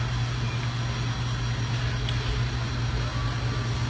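Steady low hum with an even hiss over it: the background room noise of a restaurant dining room.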